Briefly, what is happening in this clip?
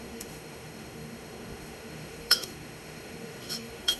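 Metal fork clinking against a ceramic bowl while breaking egg yolks and beating them into canned tuna.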